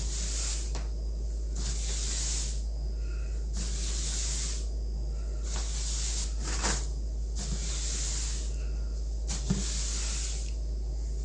Sound effects > Objects / House appliances
Sweeping with a broom.